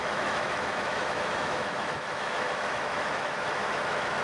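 Diesel engine of a Morbark 1200 tub grinder running at a loud, steady level.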